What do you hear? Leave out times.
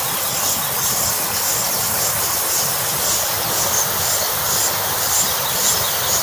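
Insect chorus of cricket-like chirping, a high pulsing trill that goes on steadily, over a steady background hiss.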